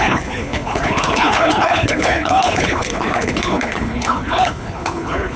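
Several people's voices calling and chattering over one another, no words clear, with scattered sharp clicks.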